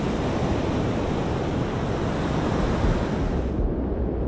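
Steady rush of wind and sea on an open microphone aboard a boat under way, with wind buffeting the mic. About four seconds in the hiss cuts off suddenly, leaving a duller low rumble.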